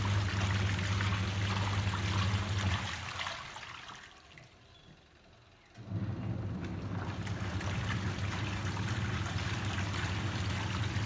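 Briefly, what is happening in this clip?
Godrej twin-tub washing machine's wash tub agitating a sudsy load: a steady motor hum under the water sloshing and churning.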